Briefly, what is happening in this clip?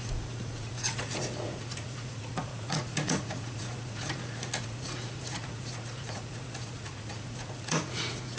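Scattered small clicks and taps of a screwdriver and wire ends being worked into the screw terminals of a 24 V DIN-rail power supply, with a low steady hum underneath.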